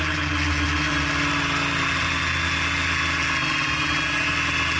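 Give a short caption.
Quadcopter's electric motors and propellers heard from the onboard camera, a steady whine of several tones over a low hum, as the craft descends on a dying battery.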